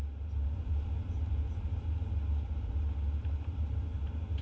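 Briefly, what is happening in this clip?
Cabin noise of a Boeing 737-800 taxiing, heard from a window seat beside the wing: its CFM56-7B engines are at low taxi power, and there is a steady deep rumble.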